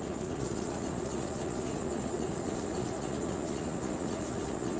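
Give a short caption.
Passenger trains running on rails: a steady rumble of wheels and running gear, with a thin steady high whine over it and a few faint clicks.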